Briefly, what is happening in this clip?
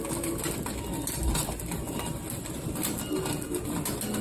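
Kitchen knife slicing through a block of queso fresco and tapping on a wooden cutting board: faint scattered clicks and a few soft knocks.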